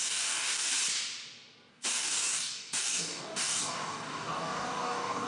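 Compressed air hissing from an air nozzle as it is blown under a rubber handlebar grip to inflate it and slide it onto the bar: one long blast, then three short ones. About four seconds in, a steady mechanical hum starts and keeps going.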